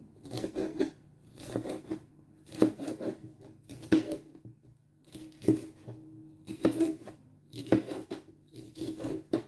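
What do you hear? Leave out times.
Kitchen knife chopping red bell pepper on a plastic cutting board.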